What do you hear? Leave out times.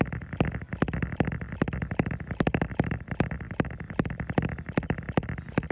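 Jogging footfalls thumping on a moving treadmill belt in a quick, even rhythm, over the treadmill's steady running hum.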